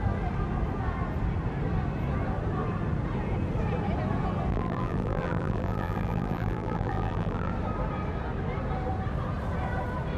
Sec., Zhongxiao E. Rd., Taipei City - Election Parade
Traffic Sound, Election Parade
Zoom H4n + Rode NT4